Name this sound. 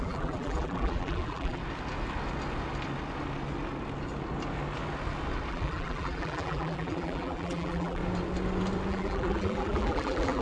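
road traffic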